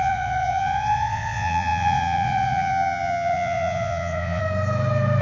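Fire truck siren climbing to its highest pitch about a second in, then sliding slowly down in pitch, over the low rumble of the truck's engine.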